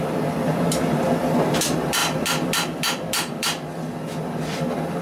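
Hand hammer striking a red-hot steel knife blade on an anvil during forging: a single blow about a second in, then a quick run of about seven strikes, followed by a few lighter ones.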